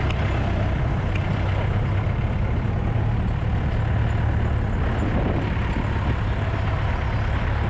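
An off-road SUV's engine running with a steady low drone.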